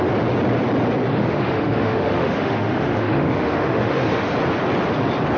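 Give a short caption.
A train running, a steady rolling noise that neither stops nor breaks.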